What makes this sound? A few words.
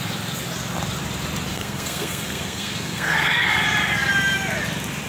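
rooster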